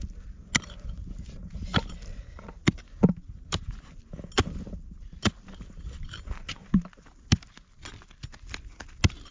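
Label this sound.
knocks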